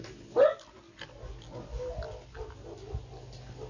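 A pig grunting: one loud, short grunt about half a second in, then fainter grunts.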